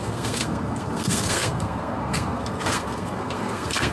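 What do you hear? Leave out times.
Scattered knocks and clatter of tools and materials being handled.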